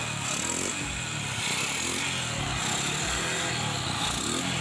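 Yamaha STX125's single-cylinder engine running, its pitch rising and falling several times as it is revved. It runs steadily after a new regulator and CDI replaced the burnt-out, overcharging originals.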